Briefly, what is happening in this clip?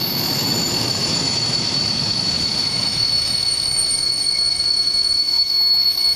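Passenger train heard from an open window: wheels rumbling on the track.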